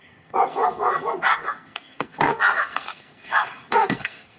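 Dogs barking loudly: about ten short barks in quick runs.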